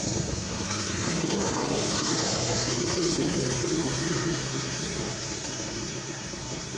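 A motor vehicle's engine passing by, a low hum that swells to its loudest about one and a half to two and a half seconds in, then slowly fades away.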